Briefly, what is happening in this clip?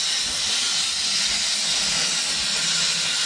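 A 100-year-old saddle-tank steam locomotive standing in steam, giving off a steady, continuous hiss of escaping steam, with a low steady hum underneath.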